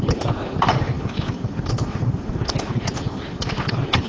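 Irregular clicks of a computer mouse and keyboard keys, with one louder click about a second in, over a low room hum.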